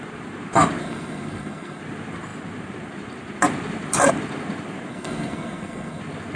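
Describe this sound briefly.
Stainless-steel kitchen vessels clinking and knocking as they are handled and set down.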